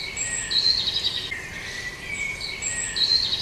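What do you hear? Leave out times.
Birdsong.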